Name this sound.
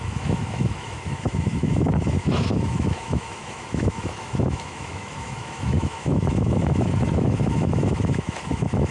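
wind noise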